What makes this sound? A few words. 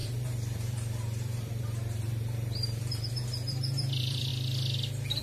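canary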